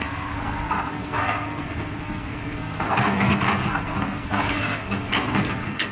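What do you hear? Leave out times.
Excavator at work: its diesel engine runs steadily under repeated knocks and clanks from the bucket and tracks.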